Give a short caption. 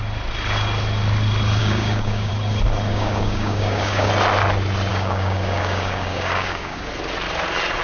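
AgustaWestland AW139 twin-turbine helicopter running close by.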